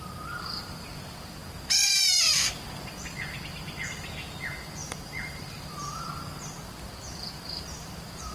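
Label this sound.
oriole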